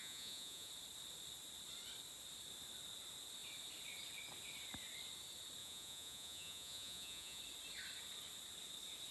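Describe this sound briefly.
A steady, high-pitched chorus of insects in native forest, unbroken throughout. A few short bird chirps are scattered over it.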